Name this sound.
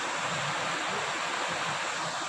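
stream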